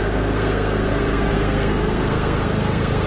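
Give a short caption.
Motorbike engine running steadily on the road, with wind rumble on the microphone.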